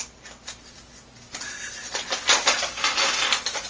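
Small plastic figure pieces clicking, then a foil blind bag crinkling and rustling as it is handled, denser from about one and a half seconds in.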